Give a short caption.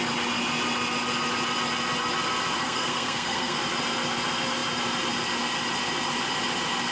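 Frigidaire Gallery front-load washer (model GLTF1670AS1) in its final spin: a loud, steady whine and rumble from the drum and motor.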